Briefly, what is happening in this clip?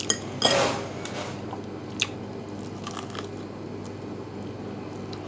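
Eating at a table.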